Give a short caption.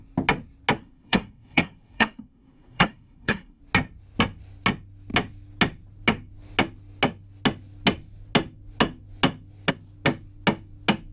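Hammer knocking an oak sister timber into place against a boat's bilge stringer.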